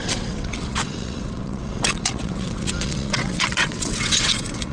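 A few sharp clicks and a short scratchy rustle as a fishing rod and sabiki rig are handled on the pier, over a steady low hum.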